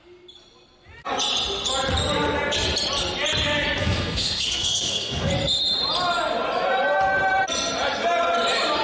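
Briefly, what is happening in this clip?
A basketball bouncing on a hardwood gym floor during a game, with voices echoing around the hall.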